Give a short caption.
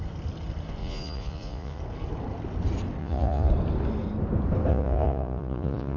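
Steady low wind rumble on the microphone.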